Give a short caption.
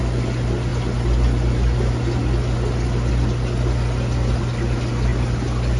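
Aquarium water circulation: a steady low pump hum under an even rush of moving water.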